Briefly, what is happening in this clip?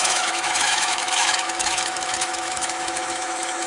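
Drill press running with a 33/64-inch twist drill boring out a damaged half-inch-fine threaded hole in a metal plate, enlarging it for a thread-insert tap.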